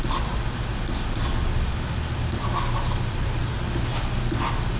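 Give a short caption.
Light, irregular clicks and taps of a stylus writing on a pen tablet, over a steady low electrical hum.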